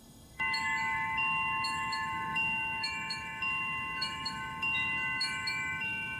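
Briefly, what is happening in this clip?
Wind chimes ringing.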